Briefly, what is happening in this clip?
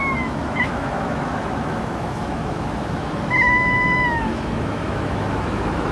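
Domestic cat giving two short chirping meows while staring out at something.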